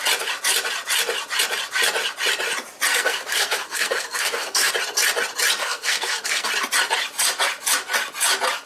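Small, sharp block plane taking quick short strokes along the edge of a round pallet-wood board, cutting a bevel. It makes a run of dry scraping swishes, about three or four a second, with a brief break about two and a half seconds in.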